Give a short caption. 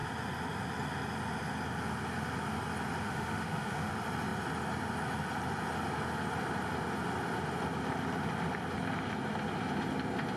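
New Holland CX 7.90 combine harvester running while harvesting corn: a loud, steady drone of engine and threshing machinery.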